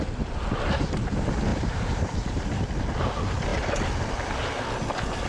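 Wind rushing over the microphone of a handlebar-mounted camera on a downhill mountain bike, with the tyres rolling over the dirt track and scattered small knocks from the bike; the noise eases a little near the end.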